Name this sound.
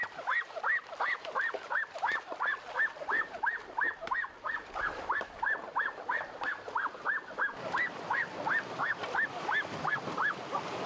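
animal call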